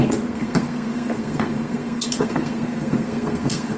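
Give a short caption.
A few scattered light taps and clicks of grapes and hands handling a clear plastic blender cup.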